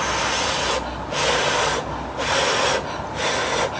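A person slurping noodles from chopsticks: four breathy slurps, about one a second.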